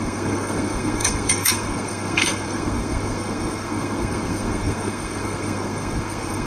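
Steady low mechanical hum, with four quick sharp clicks or clinks about one to two seconds in.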